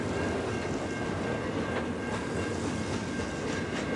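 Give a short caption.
Double-stack intermodal container cars of a freight train rolling past, steel wheels running on the rails in a steady noise, with steady high-pitched tones over it.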